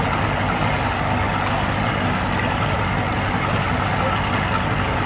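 Motorboat engine running steadily while towing an inflatable tube, with water rushing along the hull.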